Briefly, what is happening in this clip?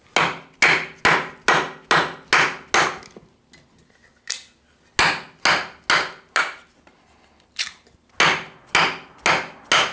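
Wooden baton striking the spine of a handmade 80CrV2-steel bushcraft knife, driving the blade down through a 2x4 standing on a log stump.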